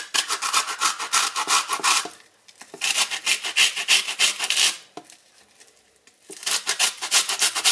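An orange being rubbed rapidly against the fine side of a metal box grater to take off its zest. The quick scraping strokes come in three runs, with short pauses between them.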